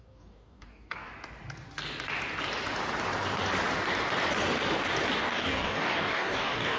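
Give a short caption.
Audience applause.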